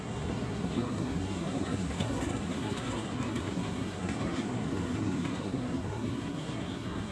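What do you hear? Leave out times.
Steady running noise of a moving bus heard from inside through an open window: engine hum, road rumble and rattling of the body.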